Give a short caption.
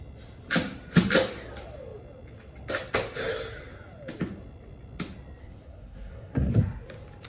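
Hard plastic parts of a Dyson V8 cordless stick vacuum being handled: irregular clicks, knocks and short rattles as its dust bin and body are opened, tapped and set down.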